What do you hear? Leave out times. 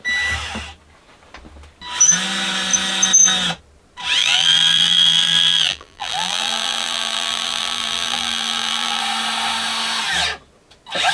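12 V electric gear motors driving the lead-screw actuators of a 3D-printed RC excavator's boom, arm and bucket, which are not yet greased.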